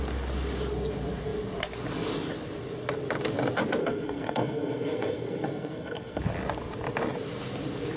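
Hard plastic motorcycle fairing panel clicking and tapping as it is fitted into place with a screwdriver: a sharp click about one and a half seconds in, then a quick run of clicks a little later, over a steady low hum.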